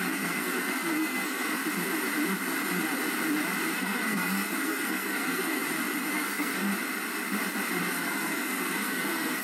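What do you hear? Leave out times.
FM tuner tuned to a weak, distant station on 98.7 MHz: steady hiss and static with faint programme audio fading in and out underneath, the sign of a marginal signal received by tropospheric scatter.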